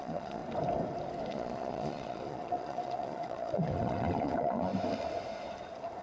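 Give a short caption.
Scuba diver breathing through a regulator underwater.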